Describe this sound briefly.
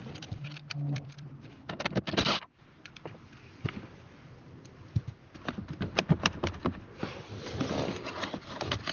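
Irregular clicks, knocks and scraping of hard plastic as hands work at and flex the plastic HVAC heater housing to free the heater damper.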